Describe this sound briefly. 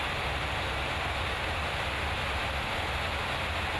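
Steady roar of an aircraft in flight heard from inside the cabin: an even rush of jet engines and airflow with no changes in pitch.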